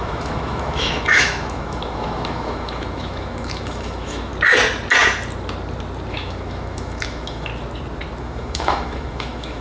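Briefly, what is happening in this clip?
Eating Dungeness crab by hand: scattered small cracks and clicks of crab shell being pulled apart, with chewing and mouth sounds.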